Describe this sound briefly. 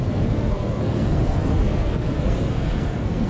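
Class 5 creek whitewater rushing and churning around a kayak, heard close up from the boat, with wind buffeting the microphone.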